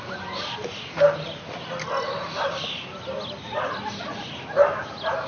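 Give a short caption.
A dog barking and yipping repeatedly in short calls.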